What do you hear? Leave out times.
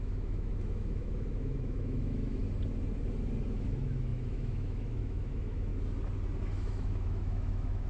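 1996 Honda Civic's engine idling steadily, heard from inside the cabin.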